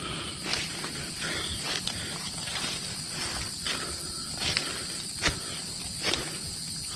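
Hikers' footsteps on a forest trail: irregular steps and rustles of leaf litter and brush, over a steady high insect drone.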